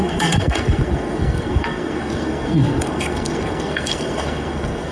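Eating at the table: a few light clicks and knocks of a fork against a plastic fruit container and plate, most of them in the first second, with quiet chewing and a short murmured voice sound about three seconds in.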